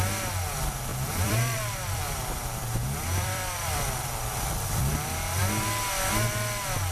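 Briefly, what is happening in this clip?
A car engine running with the A/C on, making a noise that the owner suspects means the A/C is going bad, even though it still blows cold air.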